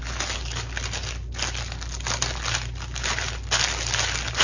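Small plastic bags of diamond-painting drills crinkling as they are handled and stuffed back into their packet, with a busier stretch of crinkles near the end.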